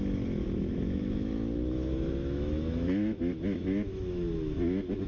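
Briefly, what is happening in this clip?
Dirt bike engine being ridden hard, its revs climbing and dropping back again and again over a steady low rumble.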